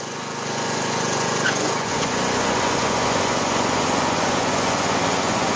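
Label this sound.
lawn mower engine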